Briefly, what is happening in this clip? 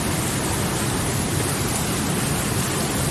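Fast mountain river water rushing over boulders in whitewater rapids.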